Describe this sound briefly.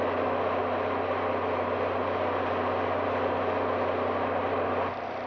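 EMD FP7A diesel locomotive standing and idling, its 16-cylinder 567 prime mover giving a steady drone with a constant hum.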